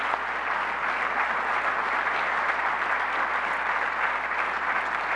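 A large audience applauding, a steady dense clatter of many hands clapping.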